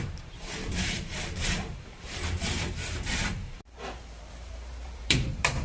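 Rhythmic back-and-forth rasping strokes on wood, like a hand saw or sanding. After a break, three sharp hammer taps close together near the end.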